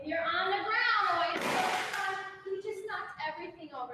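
A woman talking, with a brief rushing noise lasting under a second about one and a half seconds in.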